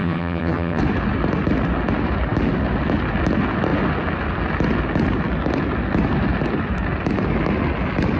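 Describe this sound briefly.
Fireworks display: aerial shells bursting in a continuous rumble.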